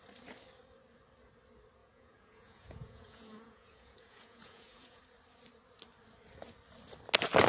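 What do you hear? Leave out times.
Bees buzzing faintly and steadily around blossoming lemon trees.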